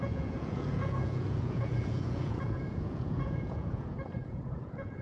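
Steady roadside traffic noise: vehicle engines running and tyres on the road. A faint pitched tone comes and goes about once a second over it.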